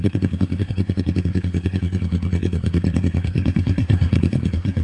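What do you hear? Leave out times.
Kawasaki Ninja 650 parallel-twin engine through a Delkevic 8-inch Mini Carbon full exhaust with the baffle removed.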